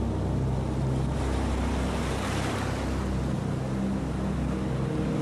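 Ocean surf: a steady low rumble of waves, with one wave washing in and swelling to a louder hiss from about one and a half seconds in, easing after three.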